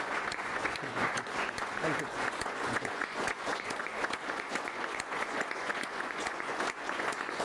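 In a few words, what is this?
applause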